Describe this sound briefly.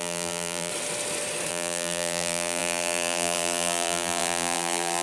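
Vintage Kenmore belt-drive top-load washer.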